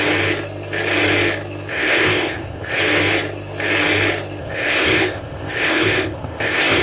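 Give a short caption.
Hotpoint HF8B593 washing machine drum turning slowly with a small load of cottons tumbling inside.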